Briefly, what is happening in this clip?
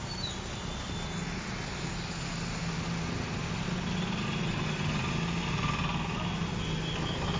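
Motor vehicles driving through a flooded street.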